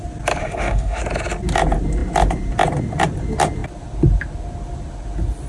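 A series of short, sharp clicks from the car's cabin controls, about eight over three seconds, then a duller knock, over a faint steady hum.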